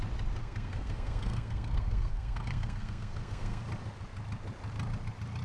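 Engine of a Thai longtail boat running at idle, a steady low rumble.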